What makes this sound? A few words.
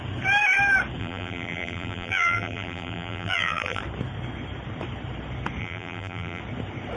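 cat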